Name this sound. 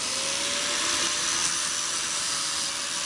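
angle grinder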